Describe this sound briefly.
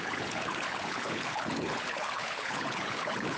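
Outdoor wind gusting on the microphone over a steady rushing hiss.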